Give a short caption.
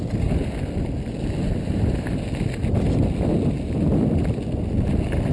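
Mountain bike riding over a rough dirt trail: the tyres rumble over dirt and rocks and the bike rattles continuously, with rumbling wind on the microphone.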